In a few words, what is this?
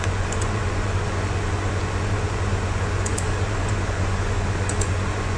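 computer mouse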